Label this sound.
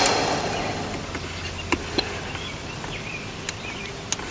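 clicks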